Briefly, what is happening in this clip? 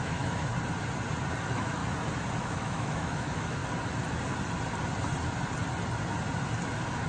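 Steady, even rumbling noise, strongest in the low range, with no distinct strokes or changes.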